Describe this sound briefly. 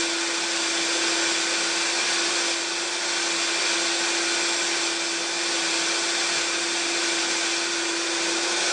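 Vitamix blender running at a steady high speed, blending a frozen strawberry daiquiri with ice.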